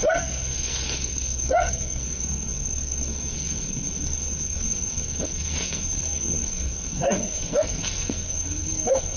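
Short rising animal calls, six in all, three near the start and three near the end, over a steady high-pitched insect drone.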